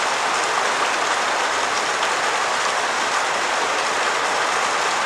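Rain falling steadily, an even rushing noise with no change in level.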